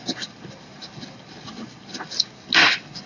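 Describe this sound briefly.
Pen writing on paper: faint, short scratching strokes one after another.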